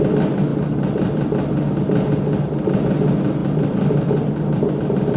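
Whiteboard marker tip tapping dots onto a whiteboard in a quick, irregular run of taps.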